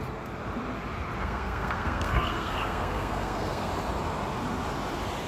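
Street traffic: the steady rush of passing vehicles, swelling in the middle as one goes by, with a short high squeal that rises and falls about two and a half seconds in.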